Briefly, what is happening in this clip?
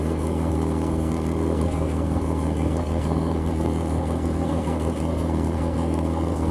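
Drag-racing motorcycle engine running at idle, steady and loud.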